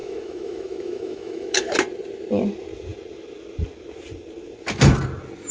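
A few short sharp clicks and knocks over a steady low hum, the loudest knock about five seconds in.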